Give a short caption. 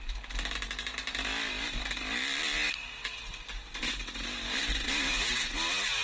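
Enduro dirt bike engine close up, heard from the rider's helmet: revving up and dropping back over and over as the rider throttles and shifts along the trail.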